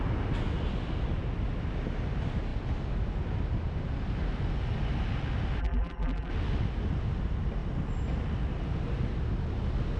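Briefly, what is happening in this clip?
Steady road and traffic noise from a car driving through city streets.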